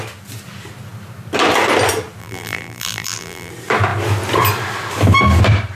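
Hard objects on a workbench clattering and clinking as tools are handled: several separate knocks and rustles, the loudest near the end.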